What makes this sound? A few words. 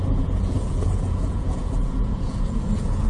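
car horn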